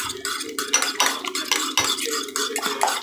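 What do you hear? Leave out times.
A metal spoon beating raw egg mixture with chopped vegetables in a bowl, clinking quickly and unevenly against the bowl's sides, with a few sharper knocks, over a steady low hum.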